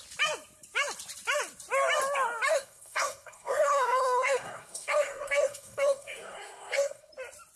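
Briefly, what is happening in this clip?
Dogs barking over and over.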